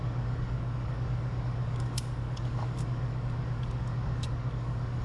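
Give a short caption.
A steady low machine hum throughout, with scattered light metallic clicks and taps as a tape measure and tools are handled against a VW transaxle's throw-out bearing cross shaft.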